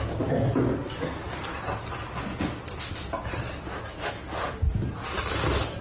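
A person slurping long noodles out of a cup of spicy broth: short sucking slurps near the start and a longer hissing slurp near the end.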